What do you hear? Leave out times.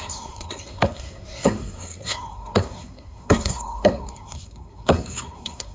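Steel pick and hammer striking a sandstone block.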